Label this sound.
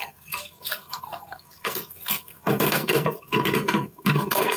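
kitchen utensils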